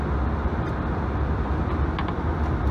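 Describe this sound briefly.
Steady outdoor background rumble and hiss.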